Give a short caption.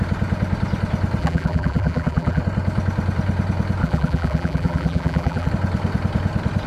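Kubota M6040SU tractor's four-cylinder diesel engine running steadily with a fast, even chug as it hauls a loaded trailer of rice sacks.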